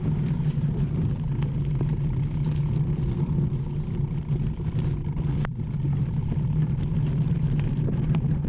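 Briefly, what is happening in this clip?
Mountain bike rolling fast downhill on a wet gravel and snow track: a steady low rumble of wind and tyre noise on the action camera's microphone.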